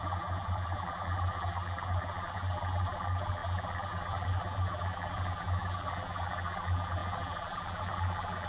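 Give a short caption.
Cockshutt 1850 MFWD tractor engine running steadily under load as it pulls a plow, with a strong low drone, getting slightly louder as the tractor comes closer.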